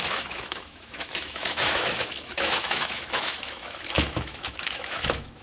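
Packaging rustling and being handled as a boxed steering gearbox is unpacked, with two dull thumps about four and five seconds in.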